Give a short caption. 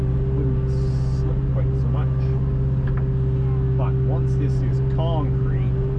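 Skid steer engine running steadily, heard from inside the cab.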